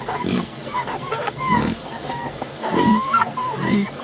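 Animal calls: many short whistled chirps mixed with low grunts about once a second, and a fast high trill near the end.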